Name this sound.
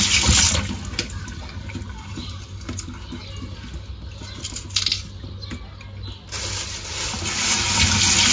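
water tap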